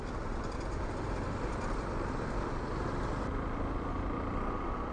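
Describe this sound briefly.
Motorcycle ridden through city traffic: a steady, loud rush of wind and road noise on the microphone, with the engine and passing traffic underneath.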